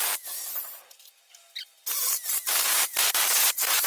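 Angle grinder with an abrasive sanding disc working over a steel body panel: a harsh rasping hiss that catches and lets go in quick pulses. It stops for about a second, then picks up again at about two seconds in.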